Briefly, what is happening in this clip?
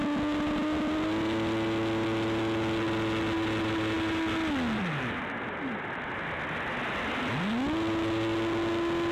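Stryker F27C RC plane's electric motor and propeller, heard through a camera strapped to the plane, running at a steady high whine with wind rushing over the microphone.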